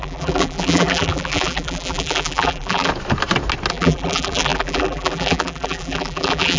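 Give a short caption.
Quick, irregular clicking, tapping and rustling of wiring cables and plastic connectors being handled and pushed into the plastic cavity behind a car dashboard's head unit.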